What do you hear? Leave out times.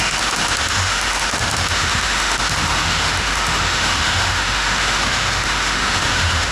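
HO-scale model freight train running over a model truss bridge on KATO Unitrack, its wheels making a rapid, dense clicking patter over the rail joints.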